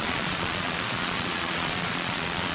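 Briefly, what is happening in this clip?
Waterfall rushing: a steady, even hiss of falling water, with a thin, steady high tone above it.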